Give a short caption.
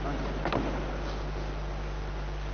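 Steady electrical hum through the sound system's microphone line.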